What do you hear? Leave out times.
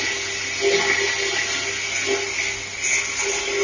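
Electric plate rolling machine running: a steady whine from its motor and chain drive, with the steel sheet scraping as it turns through the rollers into a cylinder. A few light clanks come through.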